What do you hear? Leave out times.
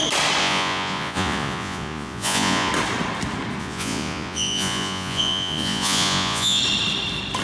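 Echoing sports-hall sounds of badminton play: a scatter of sharp knocks and thuds ringing in the hall, with short squeaks of shoes on the wooden court floor.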